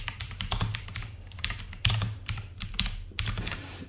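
Fast typing on a computer keyboard: a quick, irregular run of key clicks.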